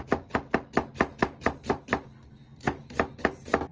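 Knife slicing an onion on a cutting board: a quick, even run of about ten sharp chops, a short pause, then four more near the end.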